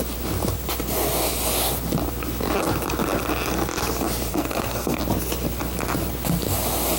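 Hands rubbing, pressing and sliding over a vinyl seat cover, making uneven scratchy scrapes with a few sharp clicks as the seams and piping cord are worked into place.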